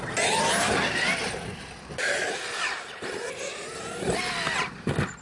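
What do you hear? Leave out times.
Radio-controlled cars' motors whining, the pitch rising and falling again and again as they speed up and slow down.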